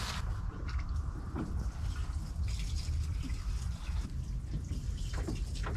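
Diesel sloshing in a plastic fuel can as it is carried and lifted up to a tractor's fuel tank: a few short sloshes over a steady low rumble.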